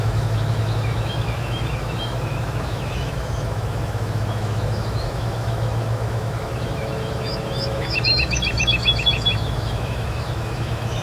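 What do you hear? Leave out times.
Songbirds singing outdoors.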